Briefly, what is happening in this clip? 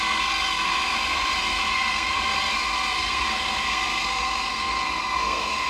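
Electric machinery running steadily, a continuous hum with a prominent high whine.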